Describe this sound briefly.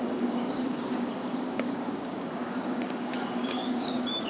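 A steady low engine hum.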